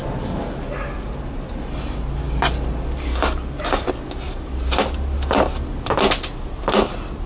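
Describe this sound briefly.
A chef's knife slicing a red bell pepper into strips on a plastic cutting board.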